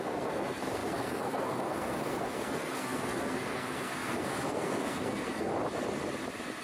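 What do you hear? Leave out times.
Chiltern Railways diesel multiple unit passing and pulling away.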